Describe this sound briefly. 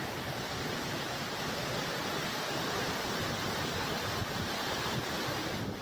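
A powerful, hard-flowing waterfall heard close up: a steady, loud rush of falling water.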